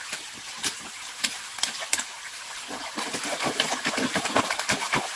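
Footsteps of rubber boots on rock and leaf litter, as irregular clicks and taps with twigs and leaves rustling. A faint steady hiss of forest ambience sits underneath. The loudest tap comes near the end.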